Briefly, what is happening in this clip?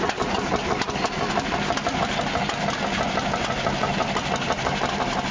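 Vintage stationary hot-bulb engines running steadily, a continuous run of even, repeating knocking beats.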